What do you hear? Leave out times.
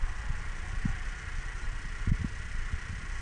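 Futsal match sounds in a sports hall: many low thuds of players running and the ball being kicked and bouncing on the floor, with a few sharp knocks.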